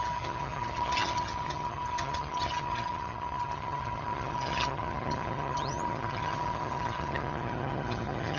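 Harbour water lapping gently against a dock, with small splashes and clicks from gulls paddling, under a steady thin high tone. A brief rising whistle about five and a half seconds in.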